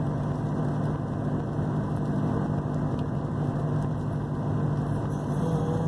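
Steady engine hum and road noise inside the cabin of a Mercedes-Benz C300 while it is being driven.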